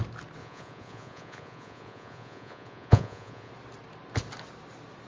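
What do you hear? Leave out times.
A handful of sharp knocks and taps over a faint steady hum as a clothes iron is moved about and set down on the table.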